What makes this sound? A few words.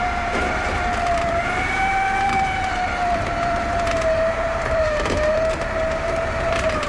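motor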